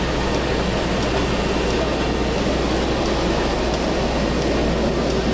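Steady rumble and hiss of an airport apron beside a parked airliner, from aircraft and ground equipment running, with a constant low hum and no distinct events.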